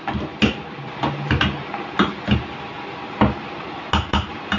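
Chopped leek frying in hot oil in a nonstick pan: a steady sizzle with about ten sharp pops and crackles of spitting oil at uneven intervals.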